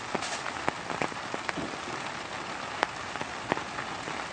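Heavy rain on a camp shelter and tarp: a steady hiss with irregular single drops tapping loudly close by.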